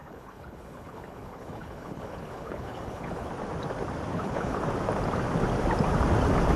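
Shower spray falling onto a tiled shower tray: a steady hiss of running water, fading in and growing steadily louder.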